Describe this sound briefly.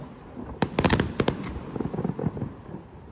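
Fireworks going off.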